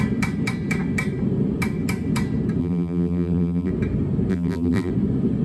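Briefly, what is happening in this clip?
A hand hammer taps red-hot steel against an anvil in irregular runs of light, quick blows, coaxing a scroll to roll over evenly.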